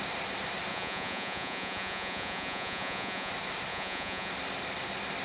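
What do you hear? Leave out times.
Large turbocharged engine running steadily at about 900 rpm, a loud, even machinery drone with a steady hum.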